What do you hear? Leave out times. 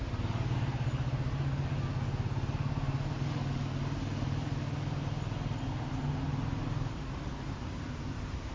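Street ambience with car traffic.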